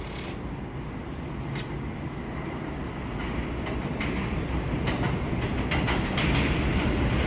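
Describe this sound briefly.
An R142A subway train pulls out of an elevated station.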